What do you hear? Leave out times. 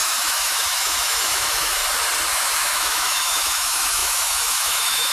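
Total 850W corded two-function impact drill running without load, a steady high whirring hiss from its motor and cooling fan.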